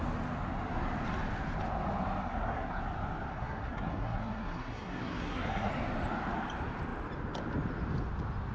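Steady din of road traffic with wind rumble on the microphone while riding slowly.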